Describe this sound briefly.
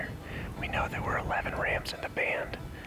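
A man speaking in a whisper, close to the microphone, over a low rumble.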